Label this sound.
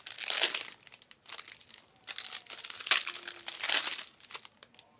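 plastic wrapper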